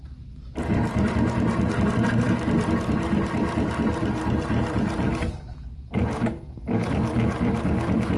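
JUKI LU-1508NS heavy-duty walking-foot industrial sewing machine stitching webbing binding onto thick vinyl leather. It starts about half a second in and runs in a fast, even stitching rhythm, stopping and restarting twice past the middle.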